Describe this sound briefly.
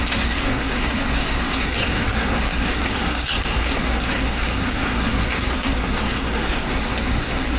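Skillet of sausage and shrimp pasta in tomato sauce sizzling steadily over an electric coil burner, with scattered crackles.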